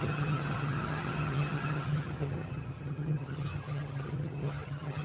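Metro-North commuter train running at speed, heard from on board: a steady rumble of wheels on rail with a faint steady whine, and a sharp clunk near the end.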